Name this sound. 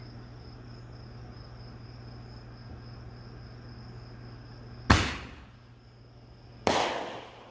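fireworks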